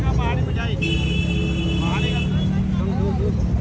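Steady low rumble of road traffic with people's voices around a busy street. A steady high-pitched tone sounds briefly from about a second in.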